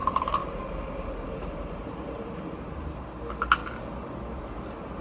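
Ice cubes crunched between the teeth: a quick run of crisp crunches just after the start and another short crunch about three and a half seconds in.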